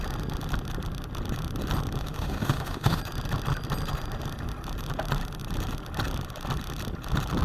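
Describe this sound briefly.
Bicycle ridden over a rough, rutted dirt track and through tall dry grass: a dense, uneven rattle with many sharp knocks as it bumps along.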